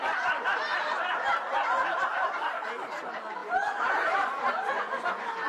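Theatre audience laughing, many voices at once, breaking out suddenly and swelling again about four seconds in.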